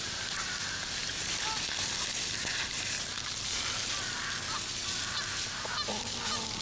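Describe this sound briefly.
Chickens clucking, with short calls scattered through, over steady outdoor background noise.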